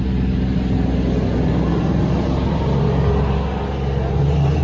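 A motor vehicle's engine running nearby: a steady low rumble with an even hum, growing louder about one and a half seconds in and easing off near the end.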